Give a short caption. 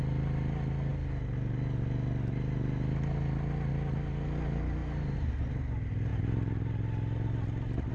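Yamaha Ténéré 700's parallel-twin engine running at low, steady revs while the bike rides over a loose, rocky dirt track, with stones knocking and clattering under the tyres.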